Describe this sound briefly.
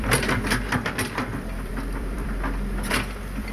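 Diesel engines of a Cat crawler excavator and a small crawler bulldozer running steadily.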